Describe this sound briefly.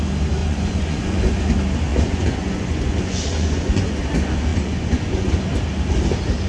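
Indian Railways LHB passenger coaches rolling past on the track: a steady low rumble with wheels clicking over rail joints.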